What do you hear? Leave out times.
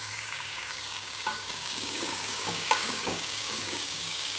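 Chicken pieces and onions sizzling in hot oil in a metal pot, with a steady hiss.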